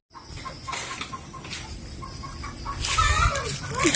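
Chicken clucking: scattered faint short calls, then louder clucks in the last second, over a faint steady high whine.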